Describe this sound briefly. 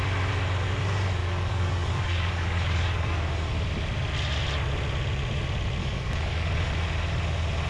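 1987 Suzuki GSX-R1100's inline-four engine running under heavy wind noise on the microphone while riding.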